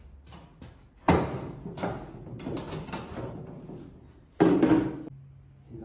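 Footsteps and knocking of carried things in an empty, echoing tiled room, with two loud bangs, one about a second in and one near the end, that ring on briefly.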